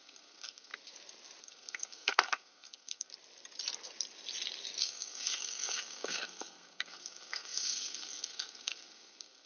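Mashed potatoes and onions frying in oil in a pan, sizzling, with the clicks and scrapes of a utensil stirring them. The sizzle swells louder about halfway through.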